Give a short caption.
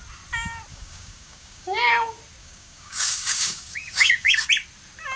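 A kitten meowing repeatedly, each meow a short arching cry.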